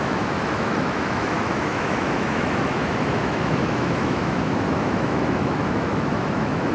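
Ocean surf: waves breaking and washing ashore in a steady rushing noise.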